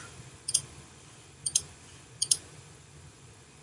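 Three computer mouse clicks about a second apart, each a quick press and release, over a faint low hum.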